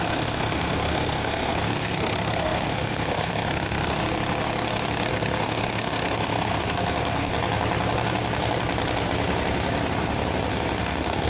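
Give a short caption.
Supercharged nitromethane V8 engines of Top Fuel dragsters running at idle with a steady, lumpy note.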